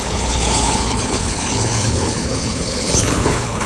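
Wallpaper pasting machine in use: pasted wallpaper rubbing as it is pulled across the machine and trimmed. There is a brief louder scrape about three seconds in.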